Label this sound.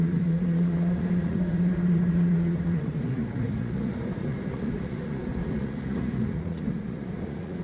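go-kart engine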